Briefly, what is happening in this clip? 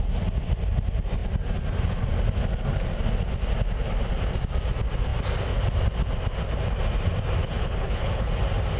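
Inside an R160 New York City subway car running between stations on elevated track: a steady loud rumble and rattle of the wheels on the rails and the car body.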